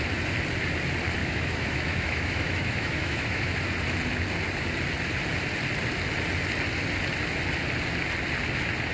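Steady, even outdoor background hiss with no distinct knocks or clicks.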